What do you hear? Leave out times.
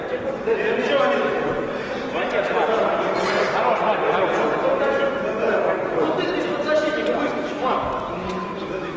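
Players' voices calling and shouting across an indoor football hall, echoing, with the ball being kicked and bouncing on the artificial turf.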